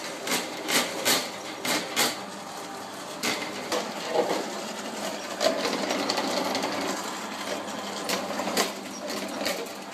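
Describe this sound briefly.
Electric drain-cleaning machine running with its cable turning inside a blocked toilet's floor drain pipe. Sharp clicks and knocks come throughout.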